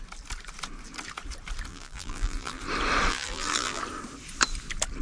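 Small water splashes and drips around a kayak, with scattered light clicks and a louder brief rush of water about three seconds in.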